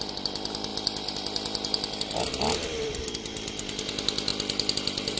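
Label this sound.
leaf blower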